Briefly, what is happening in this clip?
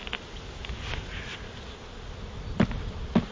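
Five sharp taps on a beehive lid.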